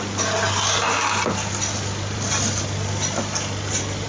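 Small metal clicks, taps and scrapes as hands handle a toy hot air engine's tinplate firebox and base, with a rustling scrape about a second in that ends in a sharp click, over a faint steady hum.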